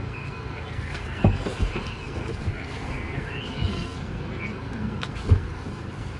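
Small birds chirping and twittering in the background over a steady hum of ambient noise, with a few dull thumps, the loudest about one and a half seconds in and again near five and a half seconds, from goats moving right beside the camera in the straw.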